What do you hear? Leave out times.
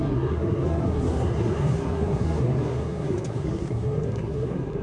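Mercedes-Benz Actros truck's diesel engine running steadily as heard inside the cab while the truck drives slowly.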